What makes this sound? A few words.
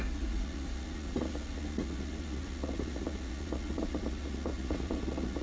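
cotton bud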